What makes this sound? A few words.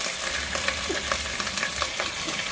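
frying food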